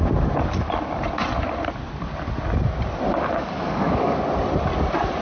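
Stunt scooter wheels rolling over a concrete skate park, with gusty wind on the microphone and a few sharp clacks.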